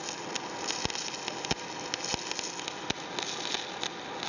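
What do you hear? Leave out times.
Stick-welding arc on aluminum plate, run with a 4043 aluminum electrode: a steady crackling hiss with frequent sharp pops.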